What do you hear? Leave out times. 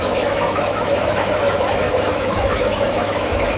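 Steady trickling, running water with a constant hum underneath.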